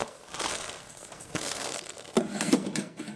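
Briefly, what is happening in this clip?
Clear plastic packaging bags crinkling and rustling as wire air-fryer racks are unwrapped from them.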